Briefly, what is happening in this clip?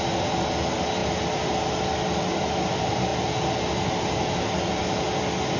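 Rowenta vacuum cleaner running at a steady pitch: an even rush of suction air over a constant hum.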